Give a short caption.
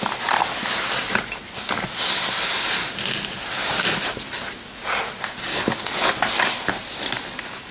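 Fingernails scratching and tapping on fabric-covered objects, a soft floral pouch and a framed clutch purse: a steady scratchy rustle broken by many small sharp taps and scrapes.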